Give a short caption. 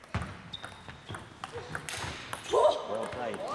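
Table tennis ball clicking off bats and table: a few bounces.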